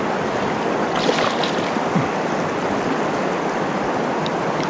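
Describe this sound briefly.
Steady rushing of moving water.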